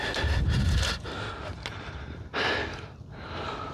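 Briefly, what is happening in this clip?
A man breathing hard.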